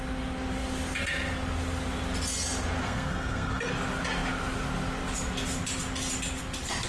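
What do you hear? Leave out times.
Metal kitchen utensils clinking and clattering against steel: a few separate sharp clinks.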